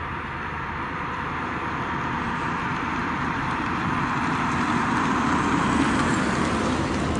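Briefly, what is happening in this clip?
Road vehicle driving by.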